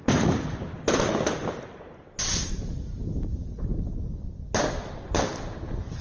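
Fireworks going off: five sharp bangs of bursting shells and firecrackers, with continuous crackling and a low rumble of further fireworks between them.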